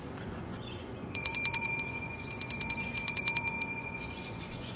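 A small brass hand bell shaken rapidly, ringing in two bursts that start about a second in, each fading away after the shaking stops.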